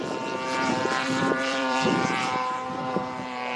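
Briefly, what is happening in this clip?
DLE 40 cc boxer-twin gasoline engine of a large radio-controlled Extra 300 aerobatic plane, muffled by silencers fitted to its stock barrel mufflers, droning steadily as the plane flies overhead.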